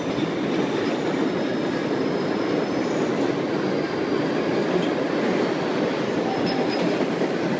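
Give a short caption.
MBTA Red Line subway train of older aluminium-bodied 1600-series cars pulling out of an underground station, its running noise growing steadily louder as it picks up speed.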